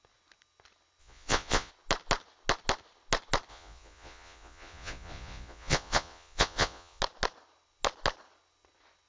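Semi-automatic pistol fired close to the microphone in rapid double-taps, two shots about a fifth of a second apart: four pairs starting about a second in, a pause of about two seconds, then four more pairs.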